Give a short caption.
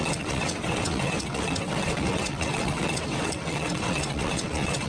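Screw-making machines running. First a flat-die thread-rolling machine clatters with fast, even clicking.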